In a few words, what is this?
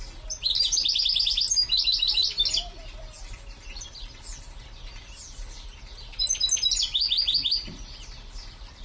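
songbird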